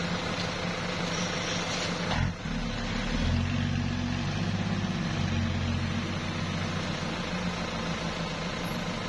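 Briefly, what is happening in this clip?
Diesel engine of a loaded dump truck running at low revs while the truck manoeuvres, its engine note rising and falling.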